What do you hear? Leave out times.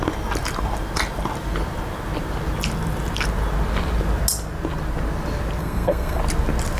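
Close-up chewing of a meal of shrimp pulao and fried fish eaten by hand, with irregular sharp crunches and wet mouth clicks throughout, over a low steady hum.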